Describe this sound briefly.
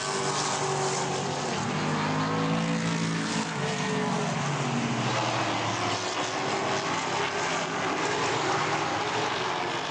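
A field of super late model stock cars racing, their V8 engines running hard.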